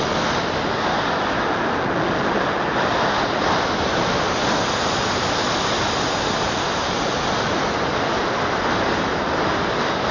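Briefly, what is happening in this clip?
Steady rushing wind noise of air streaming past a model glider's onboard action camera in flight, with a faint high whistle that comes and goes a few times.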